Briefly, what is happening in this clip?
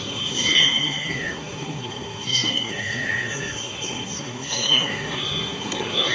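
A cat meowing repeatedly in short, high-pitched calls that fall in pitch.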